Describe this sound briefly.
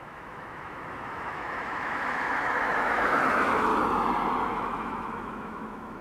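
A vehicle passing by.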